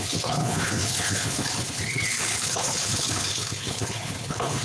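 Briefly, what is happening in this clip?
Stuffed bread patties frying on a hot grill pan: a soft, steady sizzle throughout.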